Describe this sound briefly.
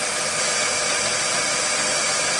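Vertical milling machine spindle running with a steady motor and drive whine.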